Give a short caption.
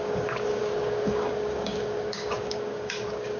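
Water at a rolling boil in a pan with chunks of king oyster mushroom being blanched, a spoon stirring them and knocking lightly against the pan.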